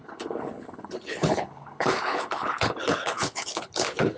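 Comic books being handled: papery rustling and light clicks and knocks as one is set aside and the next is taken from a cardboard box, busier from about halfway through.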